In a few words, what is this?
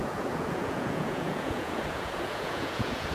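ocean surf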